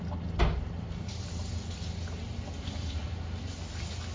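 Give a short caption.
Metal spoon stirring and lifting thick creamy gravy in a nonstick kadai.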